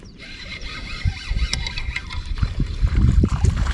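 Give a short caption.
Spinning reel being cranked, its gears and bail giving a steady fine whirring as a small fish is reeled in to the kayak.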